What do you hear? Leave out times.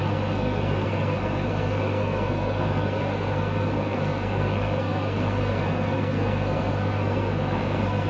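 Steady low electric hum with fainter higher tones over it, typical of an aquarium air pump or filter motor running.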